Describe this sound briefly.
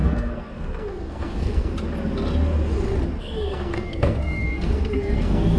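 Toyota counterbalance forklift at work.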